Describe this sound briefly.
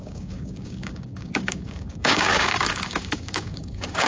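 Thin ice crunching and cracking under boot steps, in several separate bursts with sharp snaps between them.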